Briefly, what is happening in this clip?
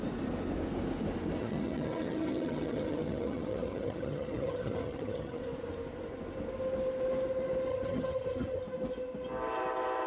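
A train passing, with the low rumble of its engine and the rolling noise of its wheels on the rails.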